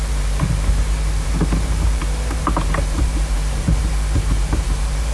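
Steady low electrical hum, with scattered faint clicks of a computer mouse as the software is operated.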